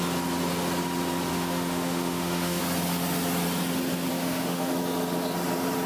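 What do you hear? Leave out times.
Cessna 172's piston engine and propeller running steadily in flight, heard from inside the cockpit as a loud, even drone with several held tones.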